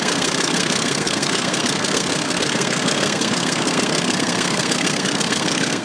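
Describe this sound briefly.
Original WWII Sakae 31 fourteen-cylinder radial engine of an A6M5 Zero fighter, running steadily on the ground with its propeller turning.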